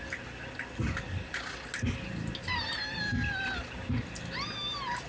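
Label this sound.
kitten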